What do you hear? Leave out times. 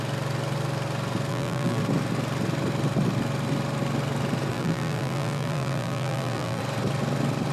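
Kohler 25 hp gas engine running steadily at an even speed, driving a small feed mixer that is churning hay.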